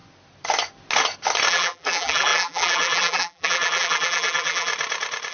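Camera shutter firing: a few single shots, then short bursts, then a long rapid burst at about ten frames a second that fades away near the end.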